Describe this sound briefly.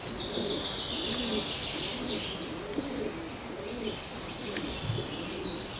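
A dove cooing over and over in low, soft, arching phrases, with small songbirds chirping and whistling high above.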